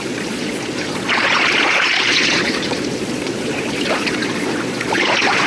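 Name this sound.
rowboat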